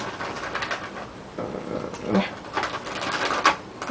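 Light rustling and clicking of small objects being handled by hand, with a brief low murmur of voice about two seconds in and a sharper click near the end.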